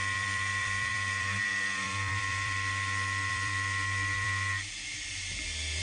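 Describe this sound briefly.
CNC machining centre's end mill trochoidal-milling a slot in a steel block: a steady high-pitched whine over a cutting hiss and low hum.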